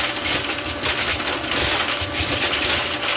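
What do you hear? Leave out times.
KYOWA canister vacuum cleaner running at maximum suction with a steady whine while its hose sucks up a pile of coins, which clatter and rattle through the hose into the bin.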